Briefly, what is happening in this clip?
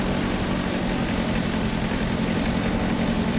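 Tractor engine running steadily under load in the hayfield, a low even hum.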